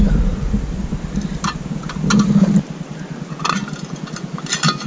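Scattered light clinks and taps of camp cookware, a pot and mug being handled for tea, about four or five in all. A low rumble fades out about three seconds in.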